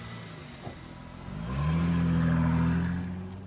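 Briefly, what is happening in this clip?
Car engine revving: the revs climb and drop a few times.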